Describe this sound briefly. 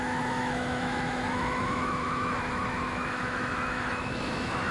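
Electric motor and pusher propeller of a Bixler foam RC plane heard up close from on board. The motor starts at low throttle with its pitch dipping.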